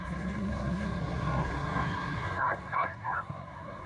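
Australian Cattle Dog barking three short, sharp, high-pitched barks in quick succession near the end, over a steady low hum in the first half.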